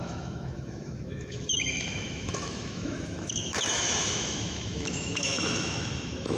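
Badminton rally: rackets striking the shuttlecock several times, about every two seconds, with short high-pitched squeaks of court shoes on the mat between the hits.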